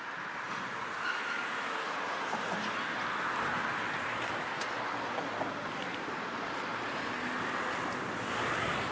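Steady distant engine noise, a blended rushing drone with no single engine standing out, swelling a little near the end.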